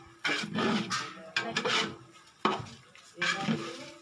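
A metal ladle stirring and scraping chicken biryani rice against the sides of a large metal pot, in about four strokes, roughly one a second.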